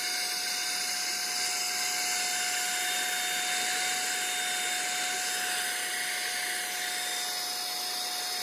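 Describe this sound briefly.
A few light knocks.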